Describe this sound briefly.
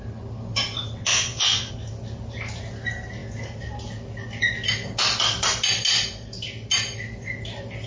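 Kitchen clatter of dishes and a spoon clinking in scattered bursts.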